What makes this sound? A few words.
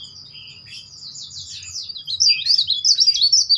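songbird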